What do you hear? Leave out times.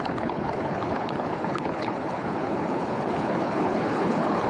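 Heavy typhoon rain pouring down in a steady, dense hiss.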